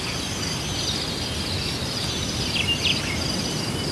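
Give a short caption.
Morning nature ambience: birds chirping with scattered short, quick calls over a steady high-pitched background chorus and a low hiss.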